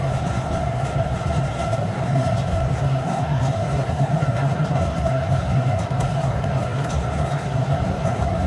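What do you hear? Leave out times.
Lennox SLP98UHV variable-capacity condensing gas furnace running at full fire: a steady low rumble of burner and moving air with a steady whine.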